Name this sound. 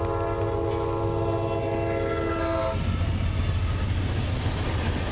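passenger train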